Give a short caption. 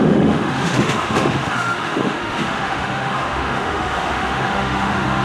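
Railroad tie extractor's engine and hydraulics running with a steady drone.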